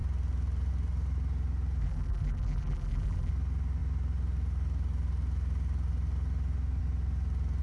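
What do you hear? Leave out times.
Suzuki Celerio's engine idling, heard as a steady, unchanging low drone inside the car's cabin.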